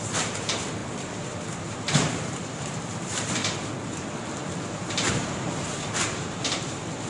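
Heavy paper cement bags thudding down one after another onto a stack inside a metal shipping container, about eight uneven thuds with the loudest a little over one and a half seconds in, over the steady running noise of the bag-loading conveyor.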